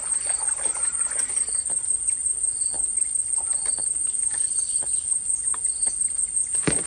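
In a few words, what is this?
insects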